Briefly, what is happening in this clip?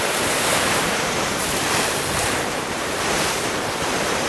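Strong wind buffeting the microphone over the rush and splash of rough water along the hull of a Pogo 2 Mini 6.50 sailing hard upwind in about 15–16 m/s of wind. It is a steady, noisy rush that swells and eases a little with the gusts and waves.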